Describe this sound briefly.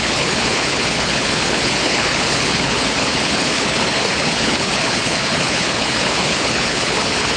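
Steady rushing and splashing of an indoor water feature, water running over rocks into a pool, heard as an even, unchanging hiss.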